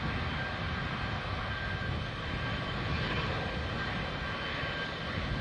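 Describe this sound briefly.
Boeing 777's GE90 turbofan engines running as the jet taxis: a steady deep rumble with several high steady whine tones over it.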